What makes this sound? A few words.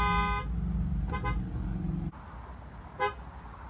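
car horn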